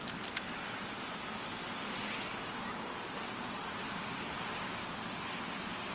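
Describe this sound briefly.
Airbus A321's twin turbofan engines running as the jet rolls along the runway: a steady, even noise.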